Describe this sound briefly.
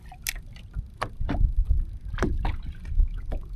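Small waves lapping and slapping against a bass boat's hull in many short, sharp slaps, over a steady low rumble of wind on the microphone.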